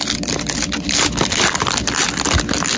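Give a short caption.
Foil Pokémon booster pack wrapper crinkling and tearing as hands pull it open: a dense run of sharp crackles.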